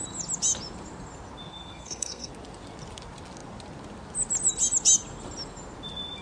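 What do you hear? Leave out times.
Small songbirds singing.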